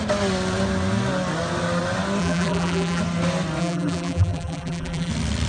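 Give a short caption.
Demolition derby car engines running hard.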